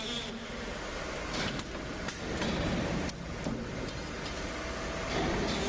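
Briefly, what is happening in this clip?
Automatic strip-fed press machine running.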